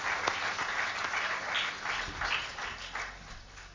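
Audience applause, thinning out and fading away toward the end.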